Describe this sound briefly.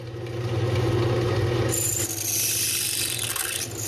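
Drill press motor running with a steady hum.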